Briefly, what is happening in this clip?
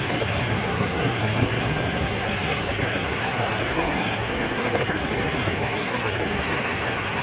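Passenger coaches of a Pakistan Railways express train passing close at speed, their wheels rumbling steadily on the track.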